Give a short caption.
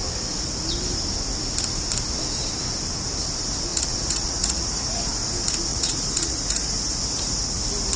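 Steady chorus of summer cicadas, a continuous high buzzing drone.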